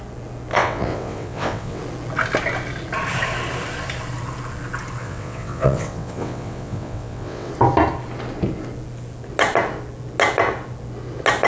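Light knocks and clinks of kitchen things being handled on a countertop, a metal pouring pot and glassware among them: a dozen or so short sharp strikes, scattered, then coming in quick pairs near the end.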